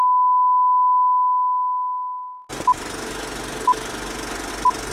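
A steady high-pitched test tone, the kind played with TV colour bars, fades out and stops a little over halfway through. Then a steady hiss starts, and the beeps of a film-countdown leader sound once a second, three times.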